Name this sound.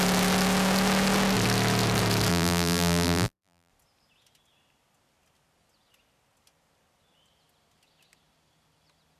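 motorcycle engine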